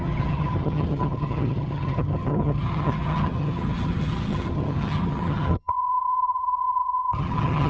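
Wind noise on the microphone and a KTM motorcycle's engine running while riding. About five and a half seconds in, the sound cuts out and a loud, steady single-pitched beep sounds for about a second and a half before the riding noise returns.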